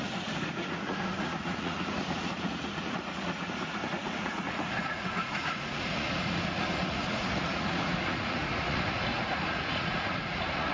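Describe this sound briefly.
A WDM-3A diesel locomotive hauling an express passenger train approaches and passes at speed.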